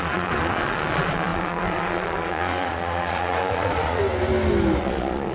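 Drag racing cars' engines running flat out down the strip, loud and harsh, with the pitch sliding down about three and a half to four and a half seconds in.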